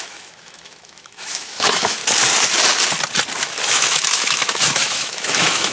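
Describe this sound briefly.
Plastic trash bags and food packaging rustling and crinkling in rough bursts as trash in a dumpster is dug through by hand.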